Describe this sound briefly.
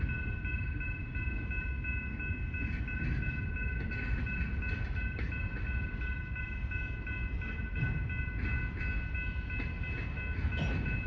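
Freight train passing at close range, its double-stack well cars and autoracks rolling by with a steady low rumble.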